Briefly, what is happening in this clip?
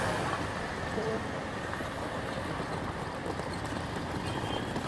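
Steady outdoor traffic ambience: cars and vans idling and moving slowly past.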